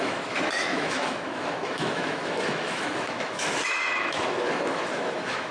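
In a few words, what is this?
baseball bat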